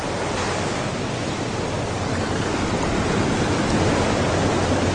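Ocean surf breaking and washing up a sandy beach around rocks: a steady rush of water.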